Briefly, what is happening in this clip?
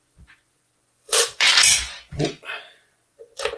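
Small screws being done up by hand on the metal cover of an astronomy filter wheel: scattered light clicks, scrapes and short rubbing squeaks of the screws and tool turning.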